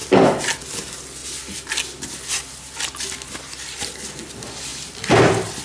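Hands in thin plastic gloves kneading and squeezing buttery cookie dough in a glass bowl: soft squishing and rustling, with two louder thumps, one about half a second in and one near the end.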